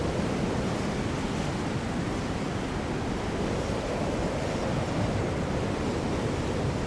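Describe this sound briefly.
Storm at sea.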